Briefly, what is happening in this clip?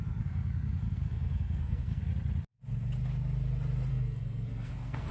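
Polaris RZR side-by-side UTV engines working off-road.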